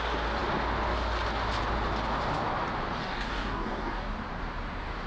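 Steady road traffic noise with a deep low rumble.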